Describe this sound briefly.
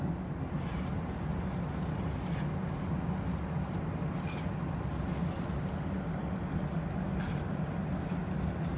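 Steady cabin noise of a Boeing 737-700 in flight: a constant low rumble of engines and airflow heard from inside the cabin.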